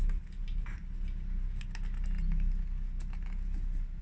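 Small irregular clicks and rattles of a plastic solar-light panel being handled and turned over while she feels for its on/off switch, over a steady low rumble.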